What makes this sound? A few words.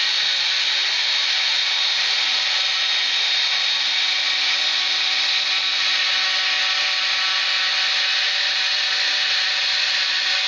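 CNC router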